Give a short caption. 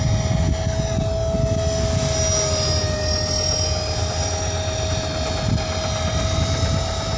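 A 450-size radio-controlled helicopter in flight: a steady rotor and motor whine, with a higher whine that rises and falls in pitch as it manoeuvres. Short rumbles of wind on the microphone come and go underneath.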